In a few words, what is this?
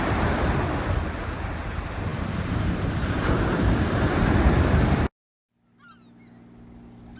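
bird flock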